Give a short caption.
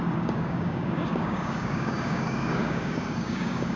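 Small electric RC model airplane flying at a distance: a faint motor-and-propeller drone over steady outdoor noise.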